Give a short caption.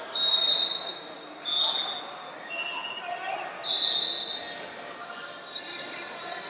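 Several short, steady, high whistle blasts from referees' whistles ring out in a large hall over a background of crowd chatter.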